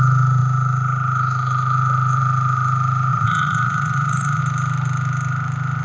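Maxi portable generator's engine running at a steady speed, with a steady low hum and a thin high whine over it, without surging or hunting. This is the sign that the client's carburetor, fitted for the test, is working properly. The high whine stops near the end.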